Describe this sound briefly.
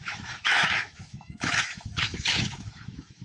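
Skis carving big GS turns on firm snow, heard from a skier following close behind.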